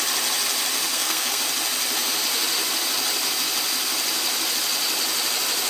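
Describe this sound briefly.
Bosch brushless cordless drill on speed one, the low gear, boring a 1 3/8-inch hole into a thick wood block with a self-feeding spade bit. It runs steadily under load.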